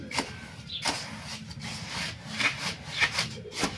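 A flat wooden block dragged again and again through a dry granular mix in a metal basin: about six gritty scraping strokes.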